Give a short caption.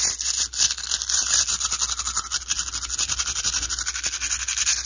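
Fast, close-miked ASMR trigger sounds made by hand: a dense run of quick clicks and rattles.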